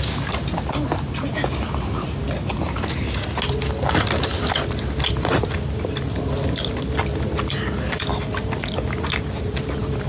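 A child chewing food close to the microphone, with irregular crunchy clicks and smacks.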